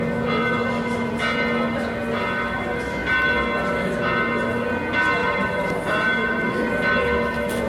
Tyn - Tyn Bells
Bells ringing at 6pm on a Sunday